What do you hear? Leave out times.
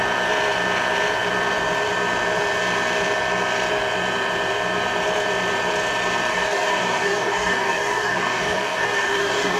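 KitchenAid Classic stand mixer running, its flat beater mixing pound cake batter in the steel bowl, with a steady motor whine.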